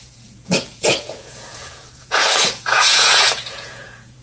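A woman blowing her nose into a tissue: two forceful blows a little past halfway, and a third starting right at the end.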